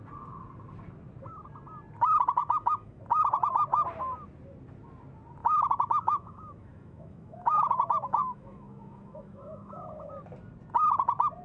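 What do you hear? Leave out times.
Zebra dove (perkutut) cooing.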